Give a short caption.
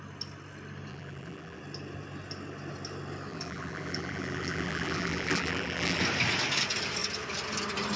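A farm tractor's diesel engine runs steadily as it passes towing a trailer.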